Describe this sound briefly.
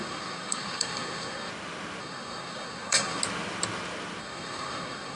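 Computer keyboard keystrokes: scattered single key presses with long gaps, three of them sharper and louder, over a faint steady hum.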